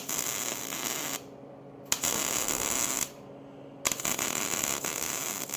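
Wire-feed welder arc-welding steel square tube in four short runs of steady crackling, each about a second long with brief pauses between.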